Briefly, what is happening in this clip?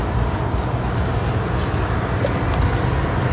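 Insects chirping in the forest: repeated trains of rapid high chirps over a steady high-pitched whine, with a low steady hum underneath.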